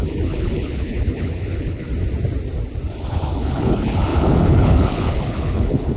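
Wind buffeting the microphone over the rush of ocean surf, a steady low rumble that swells to its loudest about three and a half to four and a half seconds in.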